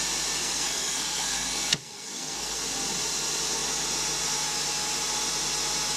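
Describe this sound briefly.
Small CNC lathe running at about 3000 rpm while turning a Delrin bush: a steady whir from the spindle and chuck, with several steady whining tones.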